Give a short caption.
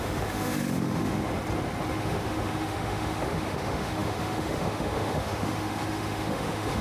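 Running engine and road noise of a moving road vehicle heard from on board, a steady hum with rushing wind and tyre noise.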